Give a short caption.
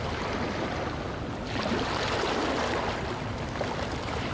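Gentle ocean waves breaking and washing up a beach.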